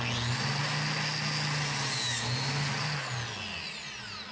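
Handheld biscuit joiner switched on, its motor and spinning blade running at full speed as it plunges into the board to cut a biscuit slot. About three seconds in it is switched off and winds down with a falling whine.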